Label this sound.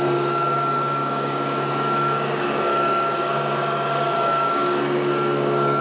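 vacuum cleaner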